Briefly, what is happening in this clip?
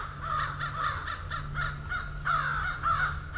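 Crows cawing, many short calls in quick succession over a low steady hum.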